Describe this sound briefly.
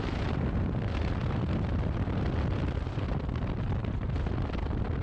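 Kawasaki Versys 650 motorcycle's parallel-twin engine running at riding speed on a gravel road, under heavy wind buffeting on the microphone.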